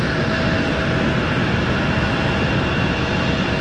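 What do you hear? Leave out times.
Regional airliner's engines passing close by.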